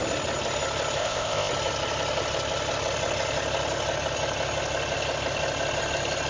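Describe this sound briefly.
2013 Peterbilt 367 dump truck's diesel engine idling steadily, heard up close with the hood open.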